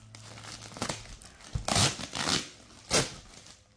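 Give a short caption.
Clear plastic wrapping and its tape being crinkled and ripped open by hand: a run of crackling with several sharp, loud rips at irregular moments.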